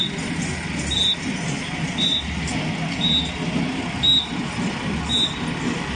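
Farm tractor engine running as it tows a parade float, with a short high-pitched beep repeating about once a second.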